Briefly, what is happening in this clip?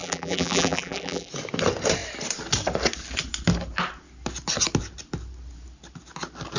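Packing tape being ripped and peeled off a cardboard box, in a string of irregular tearing and scratching noises.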